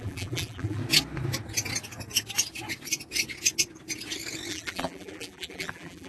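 Small paint roller rolling paint along a wooden board: a faint, scratchy crackle of many light clicks.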